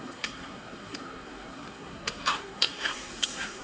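A few soft mouth clicks and lip smacks in the second half, over quiet room tone.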